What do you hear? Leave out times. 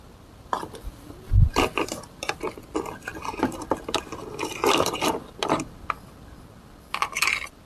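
Irregular clicks, taps and light scrapes of hard plastic toy kitchen pieces: a plastic spatula working in a toy frying pan and plastic toy food being lifted onto a plastic plate.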